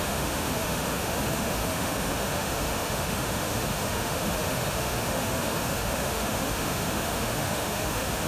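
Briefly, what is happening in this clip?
Large waterfall in flood, a broad torrent of muddy water pouring over a rock ledge onto boulders: a steady, loud rushing of falling water that does not change.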